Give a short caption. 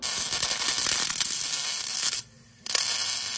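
Wire-feed welder arc crackling and sizzling steadily as a bead is run along a steel rock slider.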